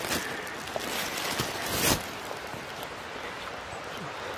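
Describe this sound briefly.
Footsteps of a walker on wet, mossy woodland ground.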